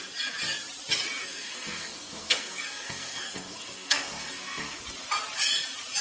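Eggs sizzling in a stainless steel frying pan while a spatula stirs and scrapes them, with sharp clinks of the spatula against the pan every second or so.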